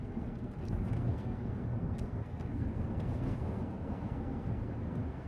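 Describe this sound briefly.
Car driving, heard from inside the cabin: a steady low rumble of tyres on asphalt and engine, with a few faint clicks.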